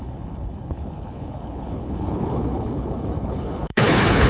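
Surf washing up a sandy beach with wind on the microphone. About four seconds in it cuts abruptly to a louder, brighter hiss of wind and surf.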